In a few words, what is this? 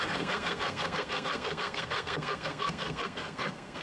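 hand saw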